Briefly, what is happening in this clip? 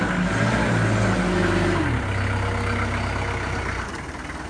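Isuzu diesel engine of a Heli 3.5t all-terrain forklift running as it drives.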